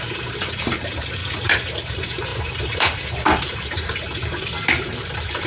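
Knife chopping through a tulingan (bullet tuna) on a cutting board: five sharp knocks at uneven intervals over a faint steady rushing noise.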